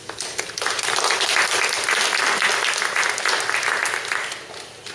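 Audience applauding: many hands clapping, swelling about a second in and dying away after about four seconds.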